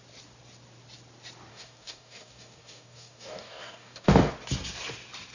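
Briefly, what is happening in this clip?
Handling noise while a cleat is being painted with a small brush: faint rustles and light ticks over a steady low hum.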